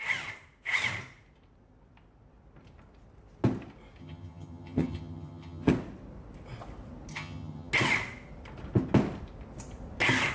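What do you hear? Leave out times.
Tools at work on the front brake caliper bracket bolts.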